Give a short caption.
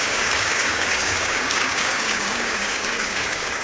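Crowd applauding, a dense steady clapping that slowly fades.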